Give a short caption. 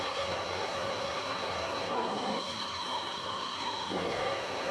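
Harrison 140 lathe spindle starting up with a quickly rising whine and running steadily.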